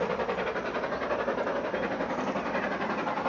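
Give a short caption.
GWR Hall-class steam locomotive 4965 'Rood Ashton Hall' approaching from a distance under acceleration, its sound growing steadily louder.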